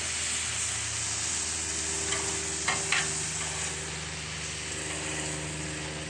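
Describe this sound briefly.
Burgers, bacon and hot dogs sizzling on a Blackstone flat-top griddle, with a few sharp clicks and scrapes of a metal spatula and burger press against the cooking surface.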